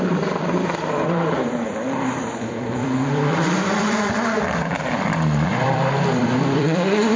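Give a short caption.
Ford Fiesta WRC rally car's turbocharged four-cylinder engine driving hard on a gravel stage. It revs up and down through the gears.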